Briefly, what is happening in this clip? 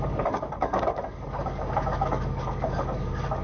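Tow truck engine running steadily while pulling a car across beach sand on a tow rope, its pitch shifting a little now and then.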